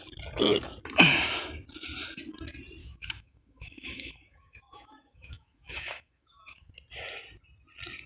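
Irregular crunching and rustling of footsteps on dry leaves and grass, with handling noise close to the microphone and a few sharp clicks.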